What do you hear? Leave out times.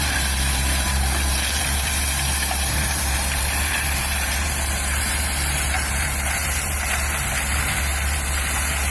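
Zetor 9641 tractor's turbo diesel engine running steadily under load, driving an FAE forestry mulcher that shreds brush and grass: a constant low drone.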